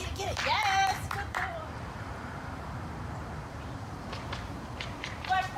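A few sharp handclaps about half a second in, together with a short high-pitched cheer that falls in pitch. Then only a low, steady background until a rhythmic chanted voice starts near the end.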